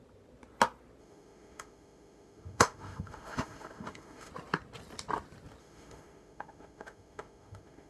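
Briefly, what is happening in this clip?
A plastic DVD case being handled and pried at to get it open: irregular sharp clicks and snaps, with soft scratching and rustling between them.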